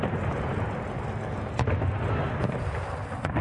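Fireworks display: aerial shells bursting with several sharp bangs over a constant low rumble.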